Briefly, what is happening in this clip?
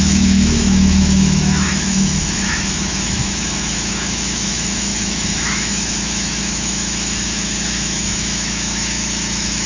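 Gravity-feed spray gun hissing steadily as it sprays primer onto a motorcycle plastic side cover.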